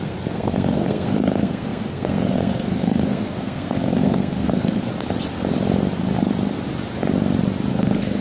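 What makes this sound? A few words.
cat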